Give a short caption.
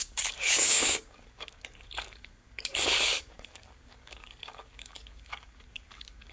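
Close-miked chewing of beef steak and grilled asparagus, with crunching and wet mouth clicks.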